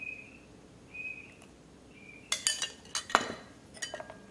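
Metal tablespoon clinking against a glass bowl several times in the second half, with ringing after the sharpest strikes, as lime juice is spooned into the dressing. A few short high squeaks come before the clinks.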